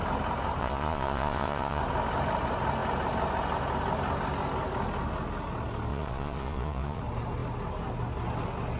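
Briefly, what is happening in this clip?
Large truck's engine idling steadily.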